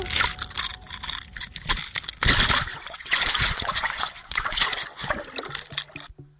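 Water splashing, gurgling and sloshing around a camera at or just under the surface, with irregular knocks and loud surges about half a second in and again around two and a half seconds in.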